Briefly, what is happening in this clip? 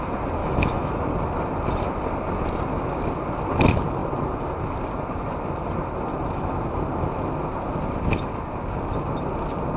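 Steady road and tyre noise of a car driving at motorway speed, heard from inside the car.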